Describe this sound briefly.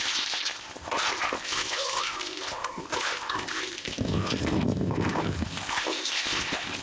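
A hand paddle dipping and splashing through water as a small boat is paddled along, with wind buffeting the microphone.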